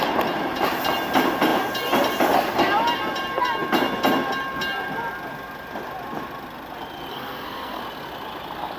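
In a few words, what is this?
train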